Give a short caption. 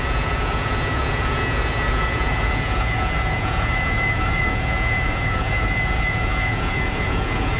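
Same Argon 80 tractor's diesel engine running steadily, with a steady high-pitched whine over it.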